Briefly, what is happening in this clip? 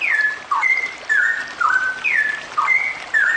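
Female straw-headed bulbul (cucak rowo) calling continuously. The same short phrase of clear whistled notes, several of them falling steeply, repeats over and over without a pause.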